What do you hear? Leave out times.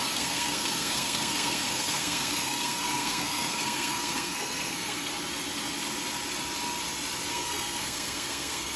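Sawmill bandsaw running and ripping a teak log, a steady loud whine and hiss of blade in wood.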